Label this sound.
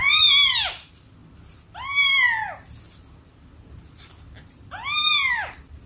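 kitten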